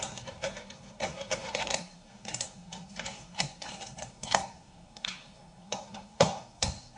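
Flat-blade screwdriver working the slotted screws on the metal case of a vintage electric blanket controller: a run of irregular light clicks and scrapes, metal on metal, as the screws are undone and the case is handled.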